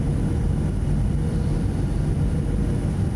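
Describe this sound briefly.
Steady cabin noise of a jet airliner descending on approach to land: a deep rumble of the turbofan engines and rushing air heard through the fuselage, with a steady hum on one pitch above it.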